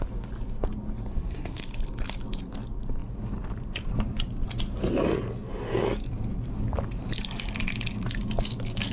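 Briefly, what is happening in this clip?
Boiled eggshells crackling and snapping as they are peeled by hand, with close-miked clicks of fingernails on shell and bouts of chewing. A steady low hum runs underneath.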